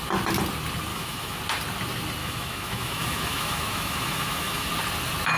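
Raw mutton pieces tipped by hand from a glass bowl into an aluminium pressure cooker: a few soft knocks and clatters in the first second or two, over a steady low background hum. A sharper knock comes just before the end.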